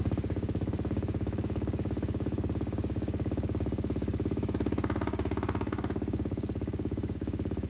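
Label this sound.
dirt bike engine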